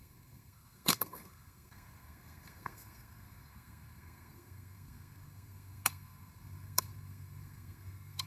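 A few small sharp clicks of a wire throttle linkage rod being worked loose from a Stihl 034 AV Super chainsaw's carburetor: a double click about a second in, then single clicks near the end, over a faint low hum.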